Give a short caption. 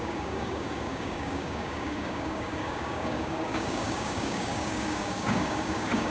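Toyama Chiho Railway 14720-series electric train running slowly over the approach tracks and points into the terminal. Its wheels clack over rail joints, and the train grows louder.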